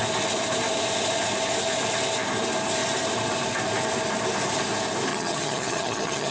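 Bench drill press motor running steadily with a constant hum, while an old Champion N21 spark plug held by hand against the tool in the chuck is ground clean, giving a hissing grind. The grind drops away briefly about two and a half seconds in.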